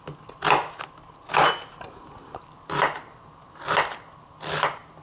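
Chef's knife dicing an onion on a wooden cutting board: separate chops, about one a second, each a short knock of the blade through the onion onto the wood.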